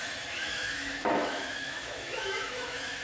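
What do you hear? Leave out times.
Small electric motor of a radio-controlled toy car whining in short bursts, the pitch rising and falling with each burst as the throttle is worked.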